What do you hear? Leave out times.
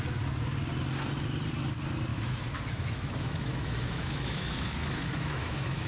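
Busy market street ambience: a steady low rumble of motorcycle and traffic engines under general street noise.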